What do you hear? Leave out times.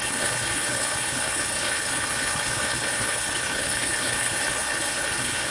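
Steady high-pitched electrical whine over a low hum from the high-voltage supply running an argon glow discharge in a glass-bottle vacuum chamber.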